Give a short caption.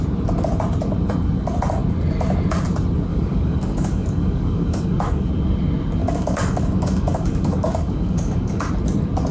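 Typing on a keyboard: irregular, soft key clicks in runs with short pauses, over a steady low background rumble.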